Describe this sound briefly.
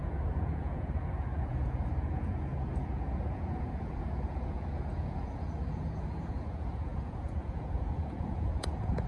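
Steady low drone of distant highway traffic, with faint bird chirps a couple of times.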